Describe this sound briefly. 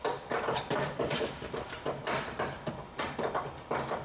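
Hand tools clicking and tapping on a rusted steel bolt, a long run of quick, irregular metallic clicks with a few louder knocks.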